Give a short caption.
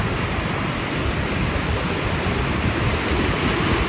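Storm surf breaking and washing up the beach, rising and falling with each set of waves, with wind rumbling on the microphone.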